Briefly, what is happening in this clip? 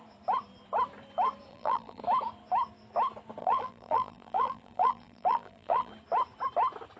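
White-breasted waterhen calls.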